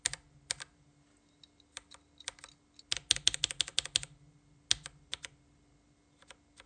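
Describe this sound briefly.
Sound test of unlubed budget linear mechanical keyboard switches, among them a Kailh Speed Burgundy and a Greetech Red GT02, in a VX5 Pro keyboard.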